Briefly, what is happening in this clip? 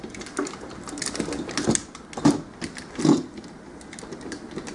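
Irregular clicks, snaps and light knocks of a Transformers Masterpiece Optimus Prime toy figure's jointed parts being turned, folded and pushed into place by hand.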